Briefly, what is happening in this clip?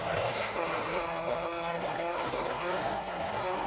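Spec Miata (Mazda MX-5) four-cylinder race engine heard from inside the cockpit, pulling hard on track. Its pitch climbs slowly and drops back at gear changes a few times.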